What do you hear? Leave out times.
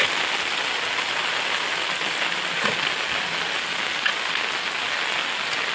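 Steady rain falling, an even hiss with a few sharp ticks of single drops.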